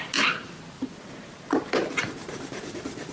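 Graphite pencil drawing on paper: a few short, faint scratching strokes, about half a second in and again around two seconds in.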